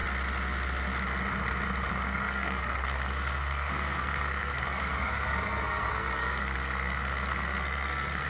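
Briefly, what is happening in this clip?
Paramotor engine and propeller running steadily under power.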